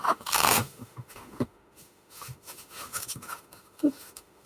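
Bubble-wrap packaging crinkling and rustling as hands pull it open, in irregular crackly bursts, loudest a little under half a second in.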